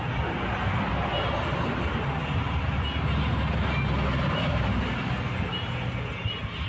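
Low, steady rumble of background road traffic, growing louder toward the middle and easing off near the end, with a few faint short high peeps.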